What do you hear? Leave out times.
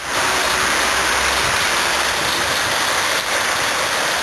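BR Class 115 diesel multiple unit running.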